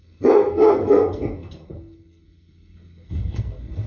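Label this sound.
dog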